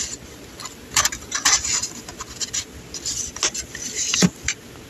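Paper handling: faint rustling of card envelopes and paper tags being shuffled by hand, with several sharp clicks and taps, the loudest two near the end.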